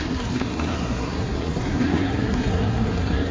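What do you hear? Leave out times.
Iveco Tector 6 turbo-diesel engine of an Iveco Midirider bus idling steadily.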